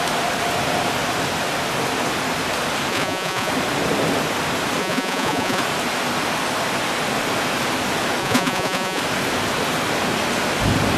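Heavy summer rain pouring down in a steady hiss. Near the end a low rumble of thunder comes in over it and the whole sound grows louder.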